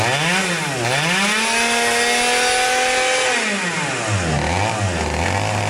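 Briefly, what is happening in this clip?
IAME two-stroke kart engine running on a hydraulic dyno and revving up and down.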